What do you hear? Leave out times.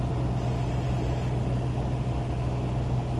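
Light aircraft engine droning at a constant, even pitch, heard from inside the cabin.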